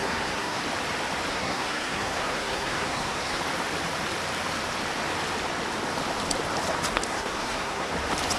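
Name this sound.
stream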